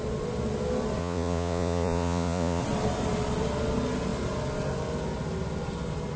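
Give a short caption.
Diesel engine of a 2018 Atlas 160W wheeled excavator running as the machine drives past.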